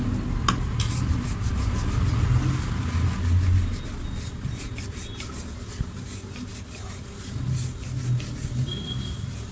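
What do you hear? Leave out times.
Wooden rolling pin rolling out paratha dough on a floured work surface: repeated rolling and rubbing strokes, with a few light knocks.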